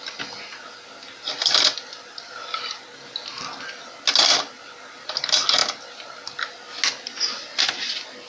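Handling noise: a few irregular sharp clicks and knocks, the loudest about halfway through, over a faint steady hum.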